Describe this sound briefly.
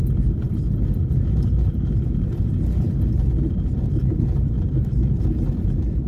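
Car driving over cobblestone paving: a steady low rumble of tyres on the stones and road noise.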